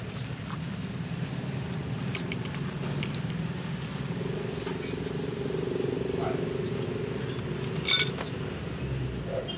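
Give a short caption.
A few sharp clinks and knocks of metal pipe fittings being handled and set down on a concrete floor.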